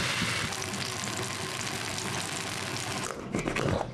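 Batter sizzling on a hot griddle as it is poured: a loud, steady hiss. Near the end the hiss gives way to a quick run of sharp clicks.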